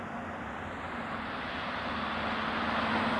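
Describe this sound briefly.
Diesel engines of single-deck buses running and driving past close by, with surrounding road traffic, in several short recordings joined by abrupt cuts.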